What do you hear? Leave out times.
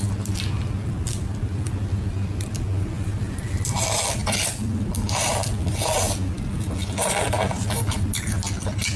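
Cooked crayfish shells being cracked and peeled by hand in thin plastic gloves: irregular crackles, snaps and rustles that come in clusters, with quieter stretches between.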